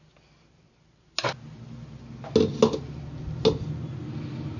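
A metal spoon clicks against a glass baking dish four times as whipped cream is spread over a cake. Under the clicks is a low steady hum that starts with the first click.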